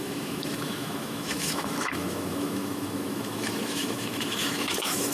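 Paper banknote being handled and turned over: short crisp rustles of the note at about two seconds and again at about five seconds, over a steady low hum.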